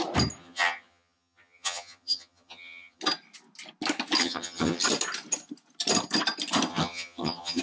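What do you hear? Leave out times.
Chrome sockets and hand tools clinking and rattling against each other as a hand rummages through the drawers of a metal tool chest.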